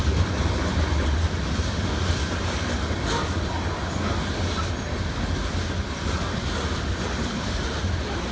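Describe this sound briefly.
Freight train's loaded open-top hopper cars rolling past at a grade crossing.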